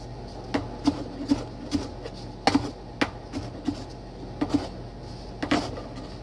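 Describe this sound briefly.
Large chef's knife chopping bell pepper on a cutting board: irregular knocks of the blade against the board, often in quick pairs, over a steady low hum.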